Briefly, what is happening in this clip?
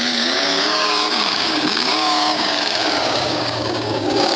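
Lifted 4x4 mud-bog truck's engine revving hard through the mud pit, its pitch rising and falling with the throttle.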